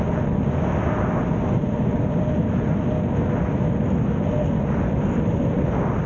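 Freefall wind rushing over the microphone during a skydive: a steady, loud buffeting of air with no break.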